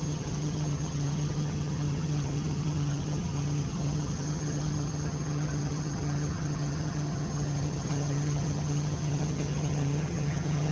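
Narrow-gauge Children's Railway train running steadily: a constant engine drone with rolling noise, getting a little louder near the end.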